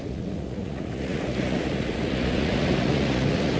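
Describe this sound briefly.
Ocean surf ambience: waves washing in and out in long surges, with a few brief lulls between swells.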